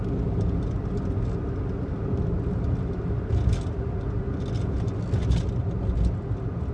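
Steady road and engine noise heard inside a moving car's cabin, a low rumble with a faint hum. A few brief clicks or knocks sound at scattered moments.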